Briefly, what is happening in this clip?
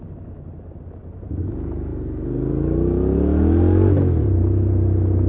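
Honda NC750X parallel-twin engine through its stock exhaust, pulling through the gears. The note rises and drops at each gear change several times.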